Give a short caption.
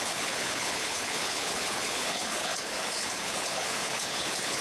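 Steady rushing of the thin sheet of water pumped up a FlowRider wave-simulator ramp.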